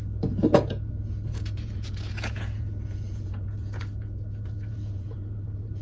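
LEGO plastic bricks being handled and snapped together: a few sharp plastic clicks about half a second in, then a short rustle of pieces being picked through, over a steady low hum.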